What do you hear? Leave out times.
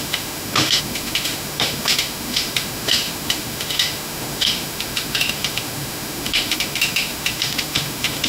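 Irregular sharp clicks and taps of a knife tip pressing through croissant dough onto the stainless steel worktop beneath, along with a ruler being set down and shifted on the steel.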